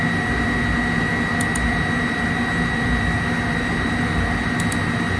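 Steady background hum with a constant high-pitched whine, and two pairs of faint short clicks about one and a half seconds in and again about four and a half seconds in.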